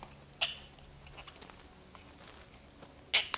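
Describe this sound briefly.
Hands working a rubber insert into a rubber slip-on spike attachment.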